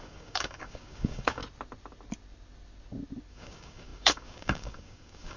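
Small clicks, taps and knocks of hand tools and a glass glue bottle being handled and set down on a cutting mat, with a soft thunk about a second in and a sharp click past four seconds.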